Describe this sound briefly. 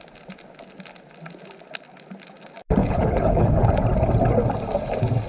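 Underwater ambience: a constant fine crackling, with three slow swells of low rushing water noise.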